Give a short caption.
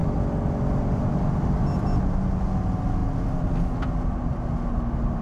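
Nissan 350Z's VQ35DE 3.5-litre V6 under full throttle, heard from inside the cabin during a 100–200 km/h pull.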